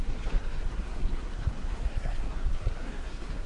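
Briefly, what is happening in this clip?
Kayak paddling: water splashing and dripping off the paddle blade, with faint scattered drips, over a steady low rumble.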